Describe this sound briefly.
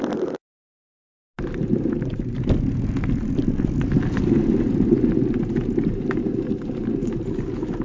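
Electric mountain bike riding fast over a dirt forest trail: a steady low rumble of tyres on the ground, with frequent clatters and knocks as the bike goes over roots and bumps.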